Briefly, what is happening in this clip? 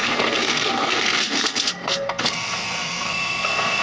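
Balls clattering through a ball-feeding tank machine.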